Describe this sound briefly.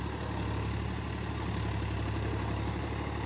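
Powertrac Euro 50 tractor's diesel engine running steadily under load, pulling a rotavator through the soil, with a strong low drone.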